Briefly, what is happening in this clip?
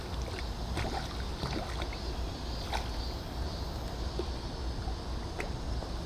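Outdoor pond-side ambience.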